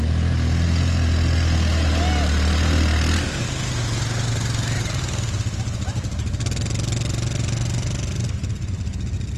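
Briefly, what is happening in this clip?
Two ATV engines working through a deep, flooded mud hole, the engine note rising and falling with the throttle.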